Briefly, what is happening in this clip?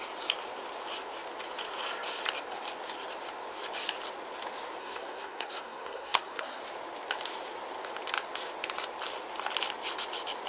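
Sheet of 15 cm double-sided origami paper being folded and pressed into creases by hand: faint crisp crinkling and small clicks of paper, coming in bursts with quieter stretches between.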